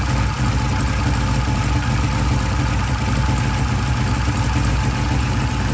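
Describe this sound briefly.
Fuel-injected BMW four-cylinder engine idling steadily, running on LS coil packs in waste-spark ignition.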